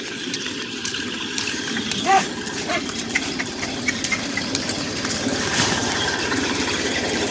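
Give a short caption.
Engine of a roughly 50-year-old tractor running as it drives closer, pulling a trailer loaded with sacks of fodder. The steady rumble grows gradually louder.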